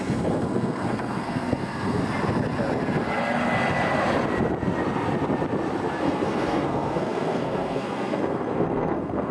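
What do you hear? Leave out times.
Airbus A320 jetliner on final approach with landing gear down, its jet engines passing close by.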